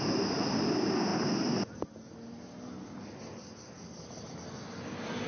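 Helicopter with a slung water bucket flying over a forest fire: loud rotor and turbine noise with a steady high-pitched whine, which cuts off abruptly about one and a half seconds in. A click follows, then a much quieter outdoor background with a faint steady hum.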